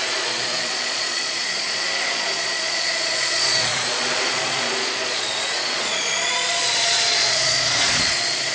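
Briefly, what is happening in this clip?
Blade Nano CP X micro RC helicopter flying: its small electric motors whine and its rotors buzz steadily. The pitch wavers slowly up and down.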